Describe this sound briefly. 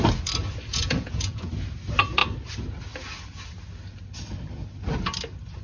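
Hand tools and metal parts clicking and knocking at irregular intervals while a car's front wheel hub assembly is being bolted back together, over a steady low hum.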